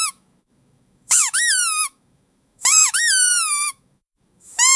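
Squeaky dog toy squeezed and released four times, about one and a half seconds apart; each squeeze gives a high squeak that rises and then falls, in two quick parts.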